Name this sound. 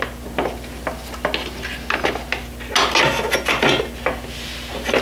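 sprocket cover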